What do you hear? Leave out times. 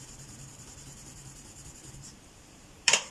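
Giorgione coloured pencil shading a swatch on paper, a faint scratchy rub.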